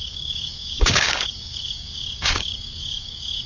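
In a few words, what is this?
rooster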